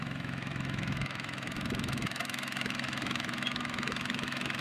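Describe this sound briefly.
Single-cylinder diesel engine of a two-wheel walking tractor running under load as it hauls a loaded rice trailer through deep mud.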